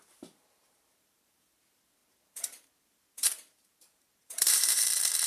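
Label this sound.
welder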